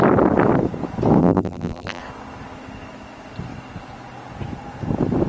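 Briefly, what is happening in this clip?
Rustling and knocking of the camera being handled and moved, with wind buffeting its microphone.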